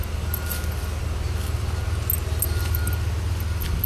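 Footsteps on a stony, muddy riverbank with scattered light clicks and clinks, over a steady low rumble.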